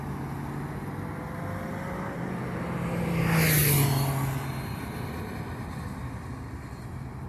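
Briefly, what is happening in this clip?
Road traffic.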